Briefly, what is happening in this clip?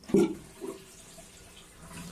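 Water running from a bathroom tap into a ceramic sink.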